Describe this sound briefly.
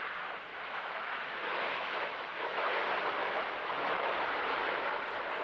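Jet noise from Aermacchi MB-339 aircraft, a rushing noise from their Rolls-Royce Viper turbojets that grows steadily louder.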